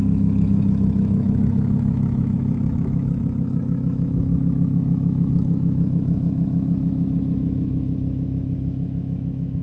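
A 2015 Lamborghini Huracán LP610-4's V10 idling steadily through a Soul Performance aftermarket exhaust, a low even burble that grows gradually fainter.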